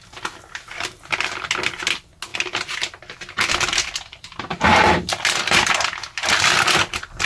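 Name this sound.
plastic bag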